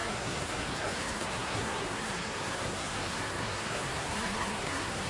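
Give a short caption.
Steady rain falling, an even, unbroken hiss of drops with no changes.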